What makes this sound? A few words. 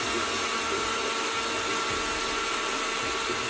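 blender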